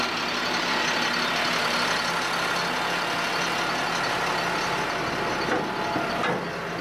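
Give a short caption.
Ford F-750 medium-duty diesel truck engine running steadily with the PTO-driven hydraulic pump engaged while the outriggers are lowered.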